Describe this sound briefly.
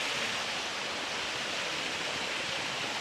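Waterfall and stream water rushing over rock ledges, a steady, even hiss.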